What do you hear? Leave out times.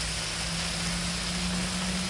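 Apple slices sizzling steadily on a hot Blackstone flat-top griddle, with a steady low hum underneath.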